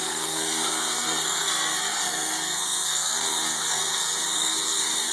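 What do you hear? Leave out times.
Protos 500 electric RC helicopter in flight: the steady whine of its electric motor and drive gears, with the whoosh of the spinning rotor blades. The level dips a few times as it moves around.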